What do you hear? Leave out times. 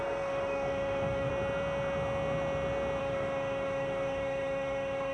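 A steady hum on one tone that sinks very slightly in pitch, over an even hiss.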